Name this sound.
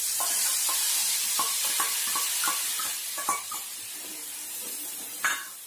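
frying pan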